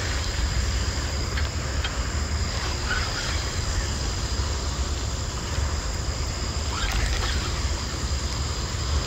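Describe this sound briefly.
Insects trilling in one steady high tone over a low, steady outdoor rumble.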